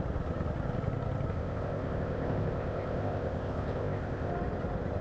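Honda CG 160 Start motorcycle's single-cylinder four-stroke engine running steadily at low speed as the bike rolls slowly through traffic.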